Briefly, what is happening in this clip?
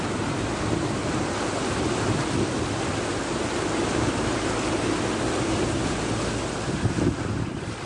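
Car tyres ploughing through deep floodwater: a continuous rush and splash of water thrown up by the front wheel, with the engine held at a steady hum in first gear underneath.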